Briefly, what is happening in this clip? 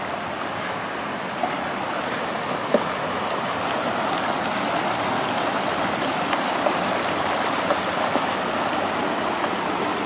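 Water from a broken water main rushing in a shallow sheet across a yard and driveway.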